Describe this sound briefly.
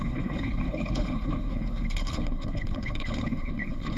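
ATV engine running steadily while riding along a dirt and gravel track, heard from the handlebars.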